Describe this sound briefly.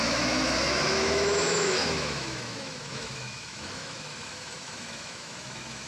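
Diesel engine of a light truck loaded with oil-palm fruit pulling away under load.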